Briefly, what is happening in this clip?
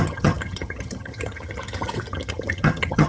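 A wooden spoon stirs tomato stew in a large stainless steel pot, the liquid sloshing.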